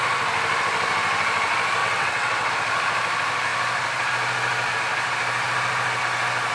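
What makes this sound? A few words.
motorcycle engine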